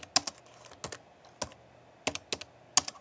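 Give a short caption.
Typing on a slim low-profile computer keyboard: quick, light key clicks in uneven runs with brief pauses between them.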